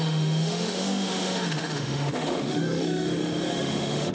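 Rally car engine running hard, heard from inside the car, with its note shifting and briefly breaking about two seconds in.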